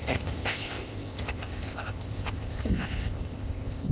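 Light, regular footfalls of a runner on a dirt path, growing fainter as she moves away, over a low steady rumble that stops about three seconds in.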